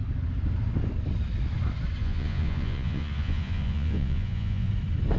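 Harley-Davidson Fat Bob's V-twin idling through a KessTech ESM3 exhaust, a steady deep rumble, with a short knock near the end.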